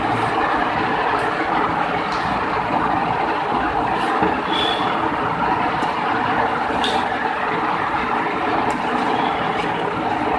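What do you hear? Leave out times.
Steady background hum and hiss, with a few faint light clicks as wooden ice-cream sticks are handled and set down on a paper worksheet.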